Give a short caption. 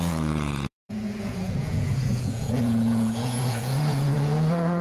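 Rally car engines at full throttle: a car's engine note climbs as it accelerates.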